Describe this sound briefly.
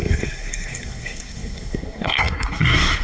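Underwater sound of water rushing and gurgling against a camera housing, with irregular knocks and clicks as the diver moves.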